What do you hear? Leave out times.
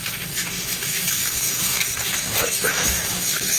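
Ground-beef bolognese base in a pot, wet with freshly added milk and tomato paste, crackling and bubbling as it heats. The crackle starts thin.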